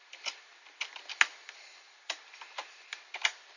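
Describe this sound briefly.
Computer keyboard being typed on, one key at a time at an irregular, unhurried pace, as an email address is entered. A few keystrokes land much harder than the rest.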